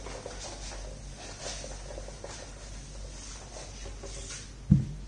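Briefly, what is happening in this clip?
A whiteboard being wiped with a duster: soft, scratchy rubbing in repeated strokes as the board is erased.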